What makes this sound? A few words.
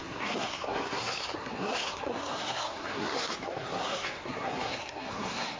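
water splashing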